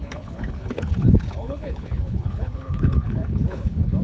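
Indistinct voices of onlookers talking and calling, with some low rumbling under them.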